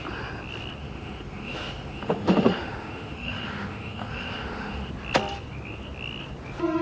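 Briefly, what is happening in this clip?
Night chorus of frogs chirping in a steady, high, repeated pulse.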